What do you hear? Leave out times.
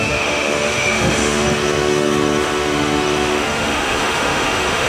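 Airbus A330-200 airliner taxiing.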